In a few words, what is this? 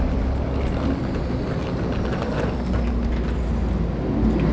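traffic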